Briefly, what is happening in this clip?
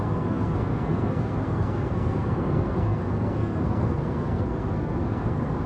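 Road and engine noise of a moving car heard from inside the cabin.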